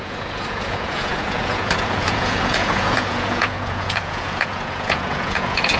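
Hammer blows on red-hot leaf-spring steel on an anvil: one sharp strike just after the start, then after a pause a steady run of blows about two a second. A steady low hum runs underneath.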